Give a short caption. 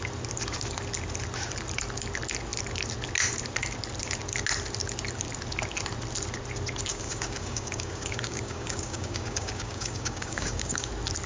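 Maltese dogs crunching and chewing hard homemade sweet potato dog cookies.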